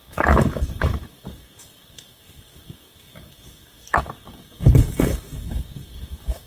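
Scattered scuffs and knocks of footsteps and shifting stones on rocky ground, with a single sharp click about four seconds in.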